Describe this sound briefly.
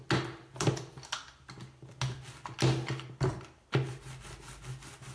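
Small foam paint roller being worked back and forth in a plastic paint tray to load it with paint: a fast, uneven run of clicks and taps.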